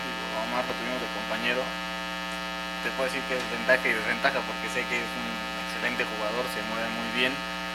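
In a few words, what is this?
mains hum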